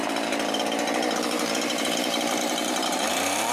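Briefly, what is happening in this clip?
Small two-stroke Stihl MS150 chainsaw cutting wood.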